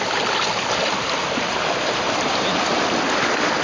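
Shallow seawater sloshing and lapping around a person wading through it, a steady wash of water noise.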